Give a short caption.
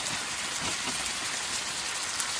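Hamburger patties and crumbled ground meat sizzling in a frying pan: a steady hiss with small crackles and pops throughout.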